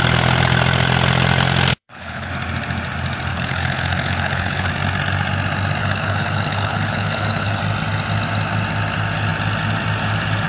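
Fiat 480 tractor's diesel engine running steadily while it drives a wheat thresher. The sound breaks off about two seconds in and returns quieter and further off, the engine and the thresher's whir running on together.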